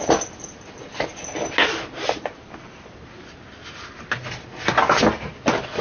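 Large sheets of scrapbooking paper rustling and sliding as they are lifted and leafed through by hand. There is one sharp flap about two seconds in and more rustling toward the end.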